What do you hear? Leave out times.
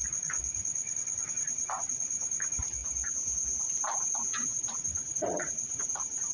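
Crickets chirping in a continuous, rapid, high-pitched trill, with faint scattered clicks and rustles underneath.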